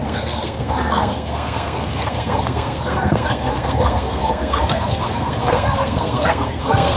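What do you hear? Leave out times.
Chickens clucking, many short calls scattered throughout.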